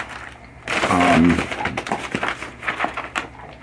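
Brown paper mailer crinkling and rustling as it is handled and squeezed, in a quick run of crackles, with a short hum from a man's voice about a second in.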